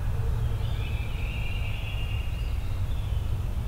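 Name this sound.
turkey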